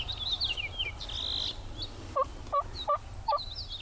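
Turkey calling: four short, loud notes in a quick series about a third of a second apart, starting about halfway in. Songbirds chirp and whistle throughout.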